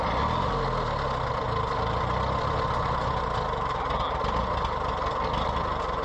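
Case VAC tractor's four-cylinder gasoline engine running steadily after being coaxed back to life.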